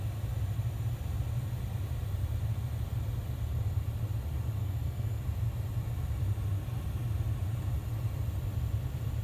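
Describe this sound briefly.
Steady low rumble of cockpit noise in a Dassault Falcon 7X business jet on approach, airflow and engine noise with a faint hiss above it.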